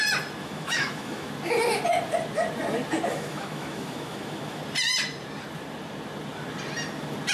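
Gulls hovering close overhead give short, harsh, high squawks, one at a time and a few seconds apart, as they beg for food.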